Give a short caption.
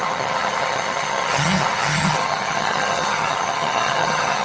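Hand-held electric dryer blowing steadily on the canvas, a constant hiss with a steady motor whine, drying fresh acrylic paint.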